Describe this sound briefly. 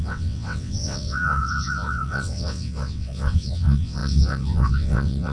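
Yard birds calling: a steady series of short clucks, typical of chickens.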